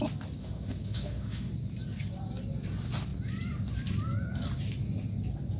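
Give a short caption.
Birds chirping outdoors.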